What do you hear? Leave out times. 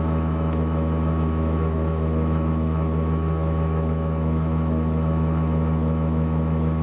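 Wall-hung toilet's plumbing after a flush, giving a loud, steady, low humming drone with a buzz of overtones that holds unchanged throughout.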